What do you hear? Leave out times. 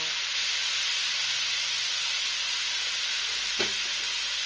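Pork pieces sizzling steadily in a hot steel wok.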